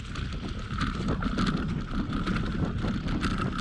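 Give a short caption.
Mountain bike riding down a dirt forest trail, recorded from a camera on a following rider's bike: wind rushing over the microphone and tyres rumbling on the dirt, with frequent clatters and knocks as the bike takes bumps and a steady high buzz.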